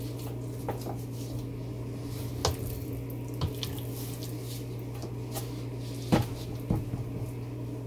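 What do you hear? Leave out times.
Thick hot-process soap batter being spooned into a silicone-lined wooden loaf mold: scattered soft knocks, taps and scrapes of the spoon against the mold and the batter.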